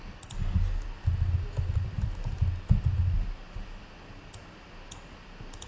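A few scattered light clicks from a computer mouse and keyboard being worked, over low, uneven desk thuds that fade out about three and a half seconds in.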